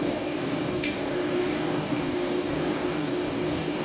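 A single short click about a second in, fishing-line clippers snipping off the tag end of a freshly tied blood knot, over a faint steady hum.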